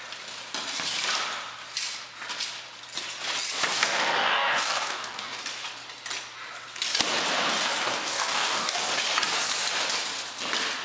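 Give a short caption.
Steel plate armour and weapons clashing in a full-contact armoured sparring bout.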